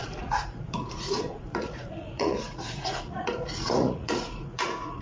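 A metal spoon scraping and stirring food in a metal pan: a run of irregular scrapes and light clinks, about two a second, some with a brief metallic ring.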